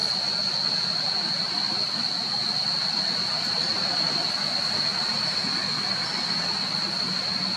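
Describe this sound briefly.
Insects droning in a steady, high-pitched chorus that does not let up, over a hiss of forest background.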